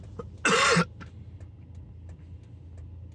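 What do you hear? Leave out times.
Steady low hum of a car idling while stopped at a red light, swelling and fading as other vehicles pass.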